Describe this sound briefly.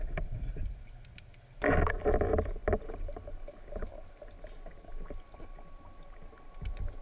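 Water sloshing and splashing in shallow water, with a few sharp knocks and louder splashes along the way.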